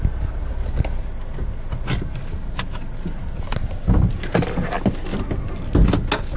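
Car seatbelt being unbuckled inside the car: a string of sharp clicks and clunks from the latch and belt in the second half, the loudest about four and a half and five and a half seconds in, over a low steady rumble of the car.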